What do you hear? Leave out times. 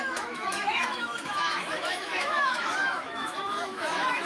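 Crowd chatter of many children's voices talking and calling out at once, with no single voice standing out, and a few short clicks.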